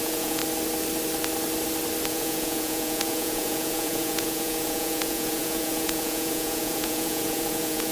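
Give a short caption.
Helicopter in low, slow flight, heard from inside the cockpit: a steady loud hiss with a constant whine of several tones, unchanging throughout.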